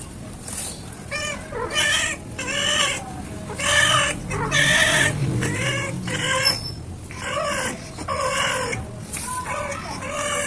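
Cats mating: a series of short, pitched yowls repeated about once a second, loudest around the middle.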